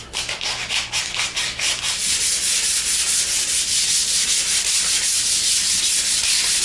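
Hand sanding of a wooden mirror stand with 180-grit garnet sandpaper. The paper rasps along the post in quick back-and-forth strokes with a steady rhythm. This is the final smoothing before the finish goes on.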